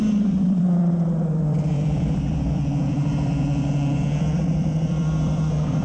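Racing kart engine running under load at speed; its note drops about a second in, holds steady, then rises slightly near the end.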